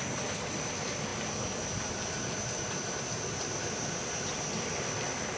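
BioStream BP60 fish pump running steadily: an even rushing noise with a thin, steady high whine on top.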